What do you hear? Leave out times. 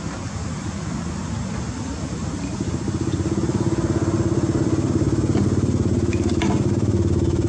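A vehicle engine passing.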